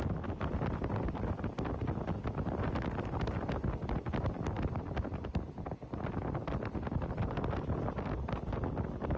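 Wind buffeting the microphone at an open window of a moving passenger train, over the train's running rumble.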